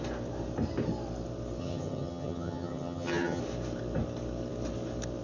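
Steady low hum of running aquarium equipment, with a few soft knocks and a brief rustle about three seconds in.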